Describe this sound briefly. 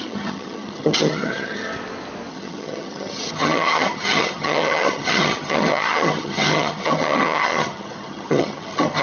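A hand plane shaving a wooden box made of laminated softwood.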